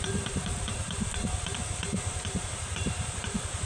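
Gram-flour batter dripping through a perforated ladle into hot oil: a steady sizzle with a quick run of light ticks, several a second, as the drops hit the oil.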